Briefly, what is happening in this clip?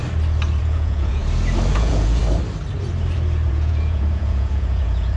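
Dump truck's diesel engine idling steadily.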